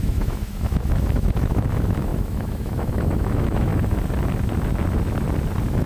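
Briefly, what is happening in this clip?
A model aircraft's motors and propellers humming steadily in flight, recorded by its onboard camera, with heavy wind rushing over the microphone.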